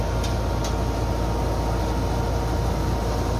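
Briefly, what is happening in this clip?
Large tractor-driven wheat thresher running steadily under load as wheat straw is fed in, together with the MF 260 tractor's diesel engine driving it: a loud, continuous mechanical drone with a low hum and a steady whine.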